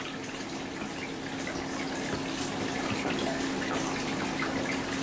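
Steady hiss of rain heard from indoors, with a faint low hum under it and a few light taps.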